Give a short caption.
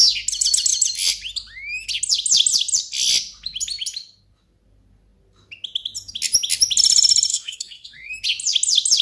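European goldfinch singing.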